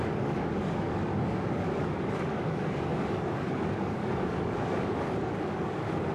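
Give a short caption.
Steady rumble and hum of a large car ferry's machinery running at the quay, even and unbroken, with a few faint steady tones in it.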